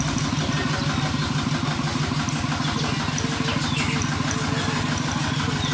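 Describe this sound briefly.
A steady low rumble of an idling engine with a fast, even pulse, with faint short high chirps over it.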